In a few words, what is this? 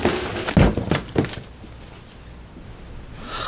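backpack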